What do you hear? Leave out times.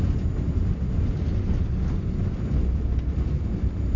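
Airbus A380 cabin noise while taxiing: a steady low rumble with no change through the stretch.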